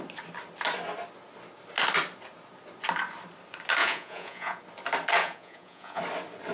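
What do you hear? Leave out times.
Scissors snipping through fiberglass cloth around the edge of a set epoxy mould.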